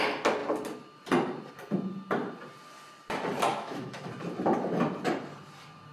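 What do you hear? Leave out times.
Old wooden cornice moulding being worked apart at its corner joint with a hand tool: several short bouts of wood scraping and creaking as a glued strip is levered loose.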